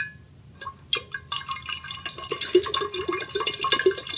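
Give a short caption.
Water poured from a plastic pitcher into a large empty glass fishbowl, splashing and trickling onto the glass bottom.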